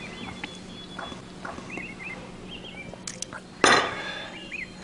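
A single sharp clink of a small porcelain liquor cup about four seconds in, ringing briefly. Faint bird chirps come and go in the background.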